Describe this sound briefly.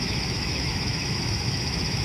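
Outdoor waterside ambience: a steady low rumble and a continuous high, even buzz, with faint short chirps scattered through it.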